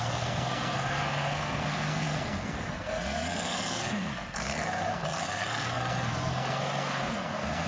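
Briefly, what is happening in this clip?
Engine of a home-built three-wheeler trike revving hard as it slides in circles on loose dirt.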